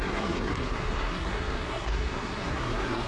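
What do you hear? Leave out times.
Steady city street traffic and road noise heard from a moving electric scooter, with cars passing.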